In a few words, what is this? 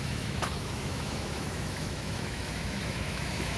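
skateboard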